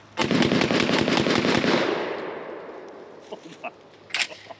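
Benelli M4 12-gauge semi-automatic shotgun fired in a fast string of shots over about a second and a half. The reports fade out over the next second or so. A couple of small clicks follow near the end.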